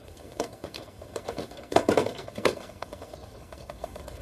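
Cardboard advent calendar door being pulled and torn open by hand, with the item inside rustling: a run of small clicks and rustles, loudest about two seconds in.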